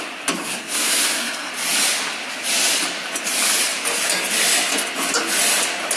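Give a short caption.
Rapid metallic clattering.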